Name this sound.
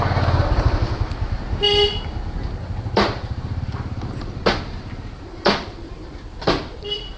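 horn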